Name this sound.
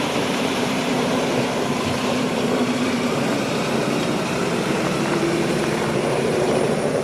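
snowplow truck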